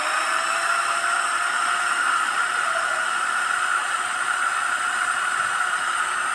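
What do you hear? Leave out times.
Golden Bullet 750 W corded hammer drill running at speed while boring a hole in a wooden plank, a steady high motor whine.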